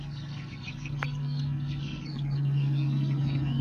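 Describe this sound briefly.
A brood of young chicks peeping continuously, a dense chorus of short falling cheeps.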